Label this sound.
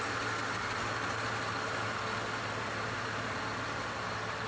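car engine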